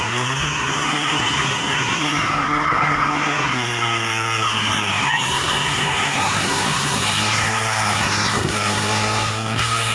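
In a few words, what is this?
tractor engine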